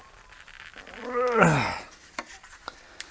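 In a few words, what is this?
grunt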